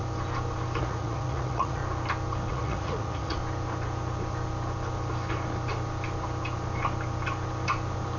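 Wet clicks and smacks of a man chewing a mouthful of braised chicken, coming at uneven intervals over a steady low hum.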